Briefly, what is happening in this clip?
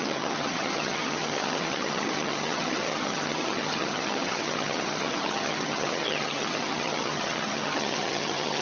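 Steady, even rush of a forest stream running over rocks.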